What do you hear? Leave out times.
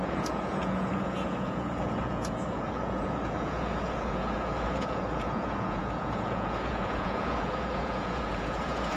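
Steady engine and road noise of a moving vehicle cruising along a highway, with a low hum and a thin steady whine throughout.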